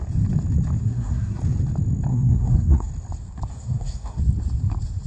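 Thoroughbred horse trotting on grass: muffled, irregular hoofbeats over a steady low rumble.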